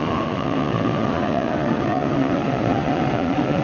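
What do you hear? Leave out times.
Passenger train moving through the station: a steady rumble of wheels on rails with a few steady tones running through it.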